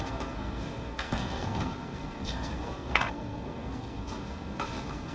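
Badminton rackets striking the shuttlecock in a fast doubles rally: a string of sharp hits, the loudest about three seconds in, over the steady hum of an indoor arena.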